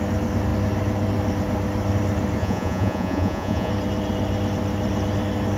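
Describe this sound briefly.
Steady low electrical hum of high-voltage substation equipment, a drone with evenly spaced overtones typical of a power transformer on a 50 Hz grid. A few brief high-pitched calls sound over it.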